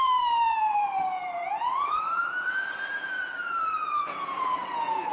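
Fire engine siren wailing loud. Its pitch falls slowly, sweeps back up about one and a half seconds in, then falls slowly again.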